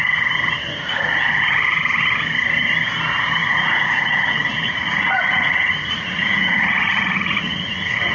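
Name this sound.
frog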